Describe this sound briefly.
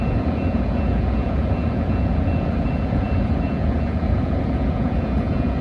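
Metra commuter train standing at the platform with its doors closed: a steady low rumble from the train's engine and equipment, with a faint steady high whine over it.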